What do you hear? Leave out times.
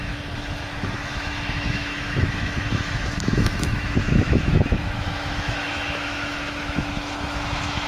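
New Holland VL660 grape harvester running steadily with a constant engine hum.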